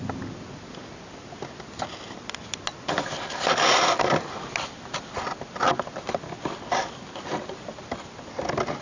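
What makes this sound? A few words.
handling noise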